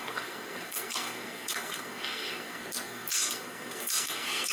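Close-miked chewing of a waffle: a string of sharp, wet mouth clicks and crisp crunches, about eight in all, spaced irregularly.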